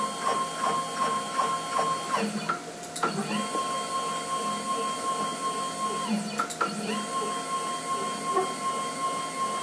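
Stepper motors driving the axes of a homemade CNC router's Proxxon KT150 cross table in a slide test. Each move starts with a whine that rises in pitch, holds steady, then falls away as the axis stops. There are three moves with short pauses and a few clicks between them.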